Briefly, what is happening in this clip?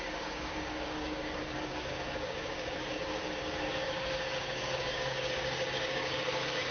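Air compressor running steadily.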